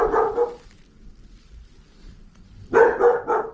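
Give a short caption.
Bubble wrap crinkling as it is pulled off a metal bar.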